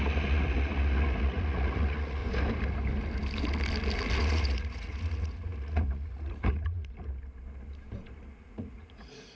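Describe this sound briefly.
Kayak sliding broadside on a breaking wave: a loud rush of whitewater with heavy wind buffeting on the bow-mounted microphone.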